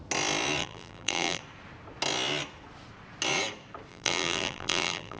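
Short bursts of metallic tool noise, about seven in a row at uneven gaps, as the tie rod end is fastened to the front steering knuckle.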